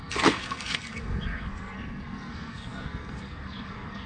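A released largemouth bass hits the pond surface with a single sharp splash about half a second in, followed by a low steady rumble.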